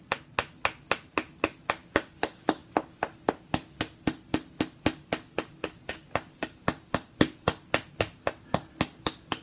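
Rapid, even tapping of a metal-tipped hand-held stick against a small figurine, about four sharp taps a second.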